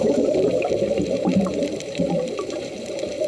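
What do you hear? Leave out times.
Scuba diver's exhaled air bubbling from the regulator, heard underwater.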